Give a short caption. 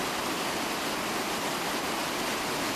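Whitewater rapid rushing over boulders: a steady, dense hiss of churning water with no letup.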